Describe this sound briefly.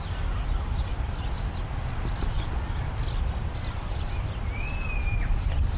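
Wind buffeting an outdoor camera microphone as a steady low rumble.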